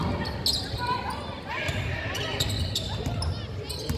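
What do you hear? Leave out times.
Girls' basketball game in a gym: the ball bouncing on the hardwood as it is dribbled, sharp sneaker squeaks, and players and spectators calling out, all echoing in the hall.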